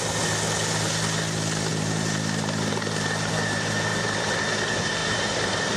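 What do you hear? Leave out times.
Police helicopter's rotor and turbine running loudly and steadily as it works a water bucket for firefighting.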